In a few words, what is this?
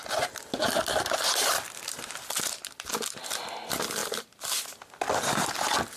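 foil wrapper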